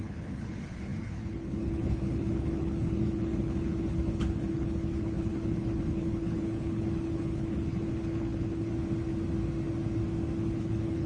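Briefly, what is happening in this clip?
Jet engine and airflow noise heard inside a Boeing 777-200ER's cabin: a steady rumble with a steady engine drone.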